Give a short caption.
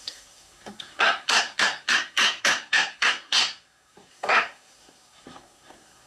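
Wooden mallet tapping a glued walnut leg down into its slot to seat it fully in the stool's bracket.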